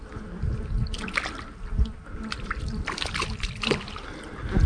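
Shallow water sloshing and trickling around a wire-mesh fish basket full of live fish as it is dragged through the water, with scattered small splashes.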